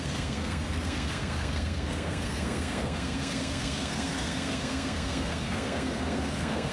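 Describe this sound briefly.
Freight train of hooded wagons, with a blue electric locomotive, passing close by: a steady rumble and clickety-clack of steel wheels on the rails over a low hum.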